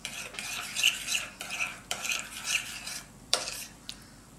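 Metal spoon stirring a thick tomato paste, ketchup and yoghurt sauce in a ceramic bowl, scraping and smearing in repeated strokes about twice a second. The strokes stop about three and a half seconds in.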